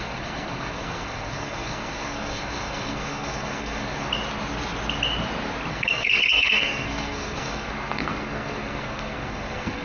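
Whiteboard eraser wiping marker off a whiteboard, a steady rubbing. About halfway through, a brief burst of high chirps is the loudest sound.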